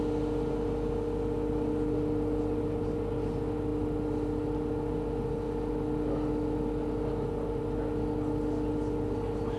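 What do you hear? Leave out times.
Whirlpool Supreme Care washing machine in demo mode, its drum speeding up into a spin.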